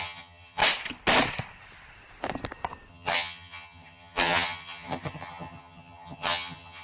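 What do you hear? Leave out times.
Rifles firing an irregular string of shots at a group of hogs, opened on a countdown: about nine loud shots spread across the span, with fainter ones between them. A steady high insect chirp runs underneath.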